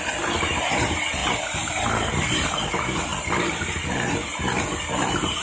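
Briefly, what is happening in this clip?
Electric kitchen mixer running steadily, its beaters churning wet sweet potato cheesecake batter.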